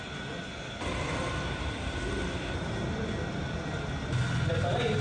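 Motor-driven wooden oil press (chekku) running steadily, its wooden pestle turning through crushed sesame in a stone mortar. Voices come in near the end.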